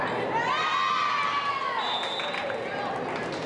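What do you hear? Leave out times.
Volleyball being struck and bouncing on a hardwood court in a reverberant gym, over steady crowd chatter.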